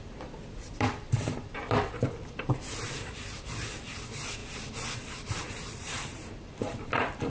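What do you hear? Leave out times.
A handful of light knocks as a small plastic-framed whiteboard is set down and handled.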